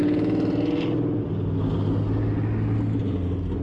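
A sports car engine running loud as the car drives past on the street: a steady low engine drone, loudest at first and easing a little after about a second.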